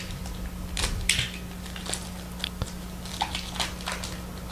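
Foil wrapper of a trading card pack crinkling and crackling in irregular bursts as it is handled and opened, loudest about a second in.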